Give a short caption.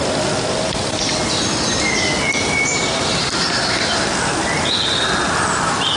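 Woodland ambience: a steady faint hiss with scattered short birdsong notes and a few sharp clicks.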